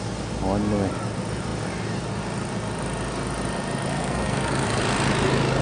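A motorbike coming along the road, its engine and tyre noise growing louder over the last few seconds as it nears.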